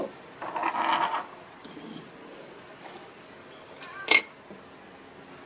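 Metal parts of a cut-open oil filter being handled on a wooden tabletop: a short knock, a scraping rustle about half a second in, and a sharp metal clink with a brief ring about three and a half seconds in.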